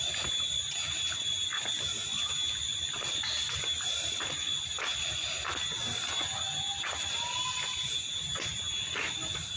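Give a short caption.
Irregular clicks and taps, as from footsteps and handling of a phone carried along a paved path, over a steady high-pitched whine.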